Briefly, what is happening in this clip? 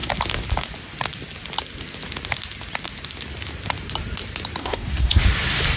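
Wood campfire crackling, with many sharp, irregular snaps and pops.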